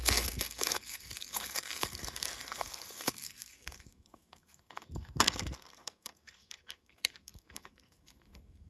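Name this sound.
plastic packaging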